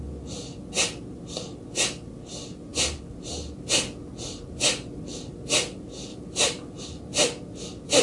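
Breath of fire, the Kundalini yoga breathing exercise: about ten short, sharp exhalations pushed out through the nose by the belly, roughly one a second and quickening slightly near the end.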